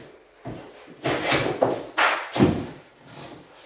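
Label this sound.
hammer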